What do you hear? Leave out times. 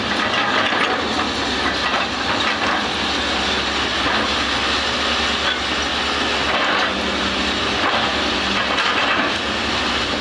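Hydraulic excavators at work, the nearer Kobelco's diesel engine running under load as its bucket digs and scrapes into loose soil. A continuous, loud mix of engine noise and rapid clattering and crunching.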